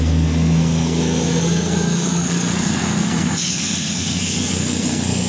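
CrossCountry Class 221 Super Voyager diesel-electric unit moving along the platform, its underfloor diesel engines giving a steady low hum with a thin high whine that rises slowly in pitch.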